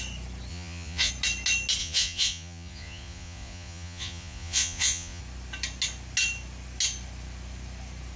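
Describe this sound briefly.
A steady low engine hum runs under stick-welding tack welds on steel.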